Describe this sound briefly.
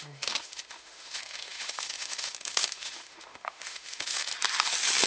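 Plastic shrink-wrap being ripped and peeled off a cardboard puzzle box.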